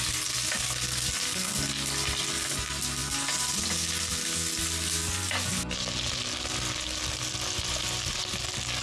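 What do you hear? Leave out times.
Garlic and onion sautéing in hot cooking oil in a pan, sizzling steadily with fine crackles while being stirred.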